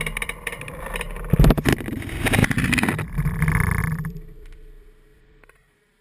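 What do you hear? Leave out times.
A motor vehicle engine running steadily.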